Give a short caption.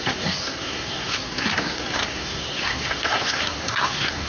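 Bare hands digging and pulling at wet mud in shallow water, wet mud squelching with small irregular clicks and splashes.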